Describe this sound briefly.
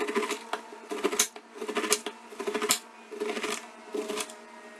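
Large kitchen knife cutting the rind off a whole pineapple.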